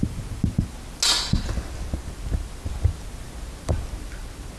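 Soft, irregular taps of fingers typing on a smartphone touchscreen keyboard, with a brief rustle about a second in.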